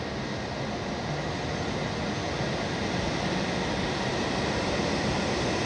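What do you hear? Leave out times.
E7 series Shinkansen train pulling away from the platform: the whine of its traction motors rises steadily in pitch as it gathers speed, over a rumble of wheels on rail that grows louder.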